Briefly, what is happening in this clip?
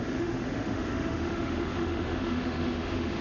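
Hamm 3410 padfoot single-drum roller's diesel engine running steadily as the roller drives slowly, with a steady whine over the low engine rumble.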